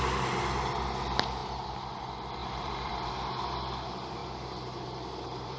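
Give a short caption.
Diesel engine of an intercity coach pulling away.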